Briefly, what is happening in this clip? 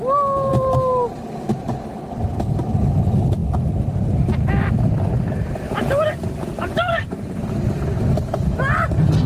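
Skateboard wheels rumbling over pavement on a fast ride.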